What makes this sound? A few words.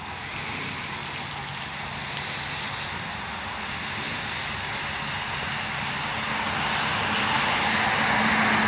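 sprinkler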